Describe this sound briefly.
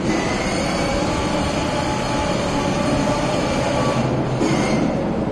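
Ride-on toy car moving across a tiled floor.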